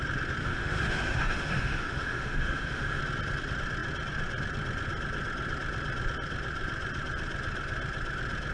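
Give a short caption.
Indian Sport Scout's flathead V-twin idling steadily, with other motorcycles running close by.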